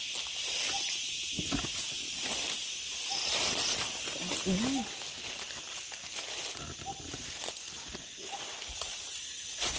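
Footsteps crunching through dry leaf litter and brushing against forest undergrowth, in irregular rustles. Under them runs a steady high-pitched insect chorus.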